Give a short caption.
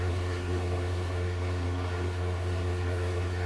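A mobile crane's engine idles steadily.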